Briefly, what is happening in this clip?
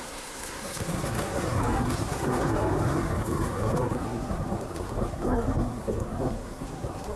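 Steady rain with a long peal of thunder.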